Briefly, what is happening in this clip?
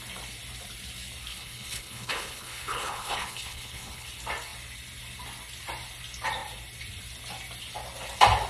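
Bathroom faucet running into the sink while wet, soapy hands rub together under the stream, making irregular wet rubbing and squelching sounds.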